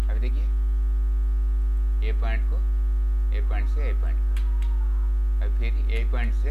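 Loud, steady electrical mains hum on the recording: a low buzz with many overtones that does not change, with a few brief bits of a low voice over it.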